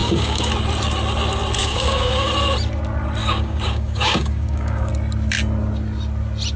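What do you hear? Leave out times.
Redcat Gen8 V2 RC rock crawler's electric motor and geared drivetrain whining at crawling speed as it climbs rock, with a steady low hum beneath.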